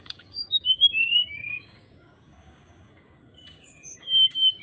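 Sikatan rimba dada coklat (a jungle flycatcher) singing clear, flute-like whistled phrases. A run of notes steps down in pitch in the first two seconds, and a second phrase starts near the end.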